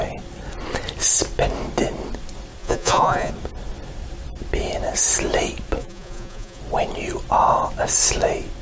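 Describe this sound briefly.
A man whispering in soft phrases, with sharp hissing s-sounds a few times.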